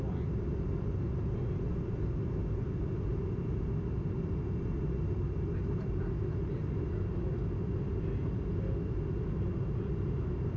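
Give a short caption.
Airbus A220 cabin noise on descent: the Pratt & Whitney PW1500G geared turbofan engines and the airflow make a steady, loud low rumble.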